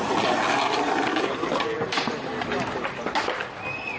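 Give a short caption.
Chatter of onlookers mixed with sharp skateboard clacks on concrete.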